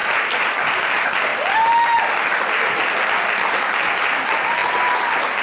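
Audience applauding steadily, with two short rising calls heard over the clapping, one about a second in and another near the end.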